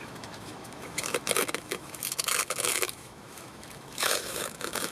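Clear plastic wrap crinkling and tearing as it is pulled off a knife handle that was glued up with epoxy. There are two spells of rustling, one starting about a second in and another near the end.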